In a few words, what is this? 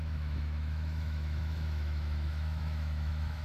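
tractor engine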